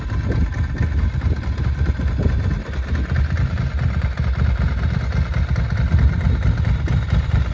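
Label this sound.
motorcycle engine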